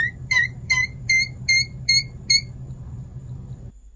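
Fluidmaster 400-series toilet fill valve squeaking as it shuts off at the end of a fill: a rapid series of about seven high squeaks, roughly two and a half a second, over the low rush of the filling water. The squeaks stop a little past halfway, and the water sound runs on until it cuts off suddenly near the end.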